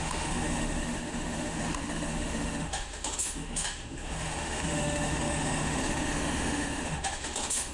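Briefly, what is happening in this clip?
Juki AMS-223C computer-controlled pattern sewing machine sewing a row of bartacks.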